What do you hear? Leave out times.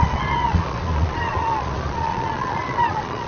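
A large flock of birds calling without a break, many short overlapping calls, over a low rumble.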